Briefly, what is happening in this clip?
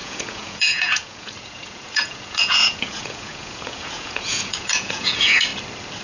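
Spoon clinking and scraping against a ceramic soup bowl in scattered sharp strokes.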